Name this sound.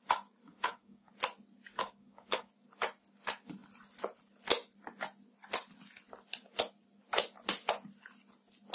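slime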